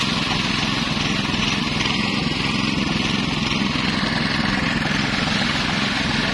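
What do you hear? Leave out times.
Small gasoline engine driving a portable rice thresher, running steadily while bundles of rice stalks are fed into the drum and threshed grain sprays out.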